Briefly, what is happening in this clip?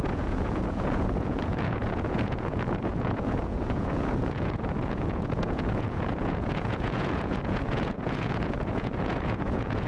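Wind buffeting a GoPro's microphone on a moving car, mixed with the car's road and tyre noise. The noise is loud, steady and mostly low.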